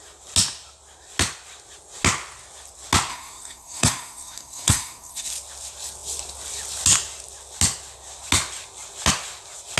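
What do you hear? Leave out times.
Axe chopping into the trunk of a moist, green poplar tree.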